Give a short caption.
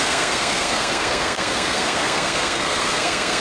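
Steady rush of river water running over rocks.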